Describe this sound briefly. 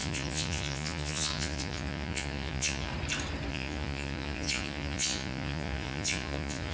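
Baby macaque biting and chewing kernels off a corn cob: scattered small sharp crunches and mouth clicks, over a steady low background hum.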